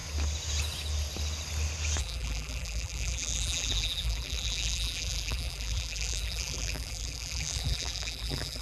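Insects trilling in high, finely pulsed chirring, over a steady low rumble.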